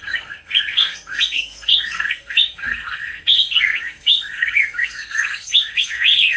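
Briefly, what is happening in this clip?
Caged red-whiskered bulbul singing: a continuous run of quick, bright chirped and whistled phrases, with a few short pauses.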